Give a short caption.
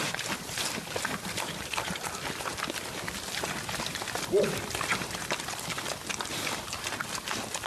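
Pigs eating feed scattered on the ground at close range: irregular crunching, wet smacking and snuffling as they root for the pieces.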